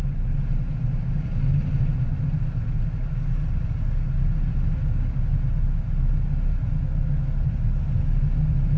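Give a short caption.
Car driving at steady speed on a highway, heard from inside the cabin: a steady low rumble of engine and road noise.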